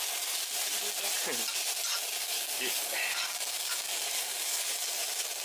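Diced onions sizzling as they are sautéed in a frying pan, with a spoon scraping across the pan in short strokes at irregular intervals as they are stirred.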